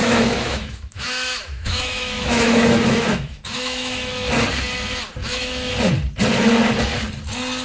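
Electric hand blender running in short bursts of about one to two seconds, its motor whine dropping and rising again at each stop and restart, churning water in a plastic jug.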